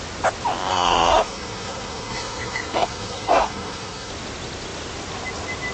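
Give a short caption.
Meerkats calling softly in a huddled group.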